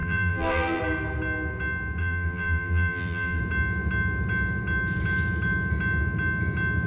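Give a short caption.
BNSF diesel locomotive's air horn blowing the grade-crossing signal: two long blasts, a short one.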